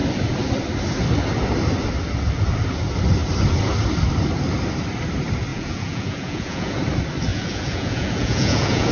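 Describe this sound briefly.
Sea waves washing in around shoreline rocks.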